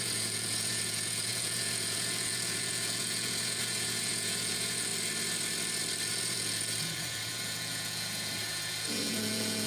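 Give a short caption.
CNC mill spindle running with a steady high whine as its cutter machines a Stone Hopea burl wood ring blank held in the rotary fourth axis.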